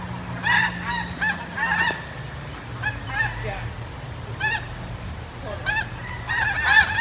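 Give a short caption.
A flock of geese flying overhead, honking: many short, faint calls coming irregularly and often overlapping.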